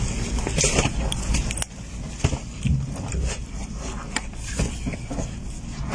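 Irregular knocks, clicks and scrapes of wooden boxes being handled and shifted in a cramped hidden floor compartment, over a low steady rumble.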